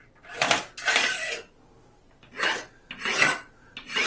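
A line being drawn along a spirit level on a sheetrock wall: about five short, scratchy strokes with brief pauses between them.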